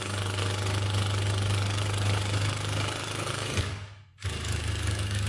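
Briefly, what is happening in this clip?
National 12 V cordless impact driver running a screw into a block, its hammer mechanism rattling steadily.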